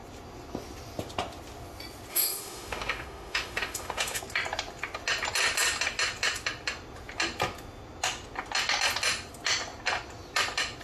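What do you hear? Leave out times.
Motorcycle drive chain clicking and rattling over the sprockets of a Yamaha FZ1 as the rear wheel and chain are worked by hand, in irregular runs of light metallic clicks.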